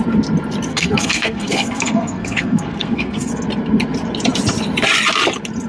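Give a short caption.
Cardboard box being handled and pulled open by hand: scattered crackles and clicks of the flaps.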